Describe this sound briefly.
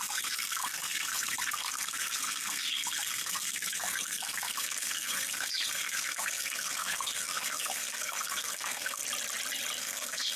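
Aquarium filter outflow.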